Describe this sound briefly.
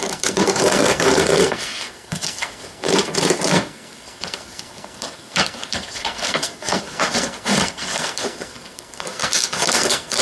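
A cardboard shipping box being opened by hand: packing tape slit with a small blade and torn, with cardboard flaps scraping and rustling. It comes in irregular clusters of short scrapes and clicks.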